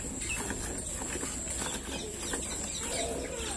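Milk squirting in short, repeated streams into a steel pail as a cow is milked by hand, with birds chirping and a steady high-pitched whine in the background.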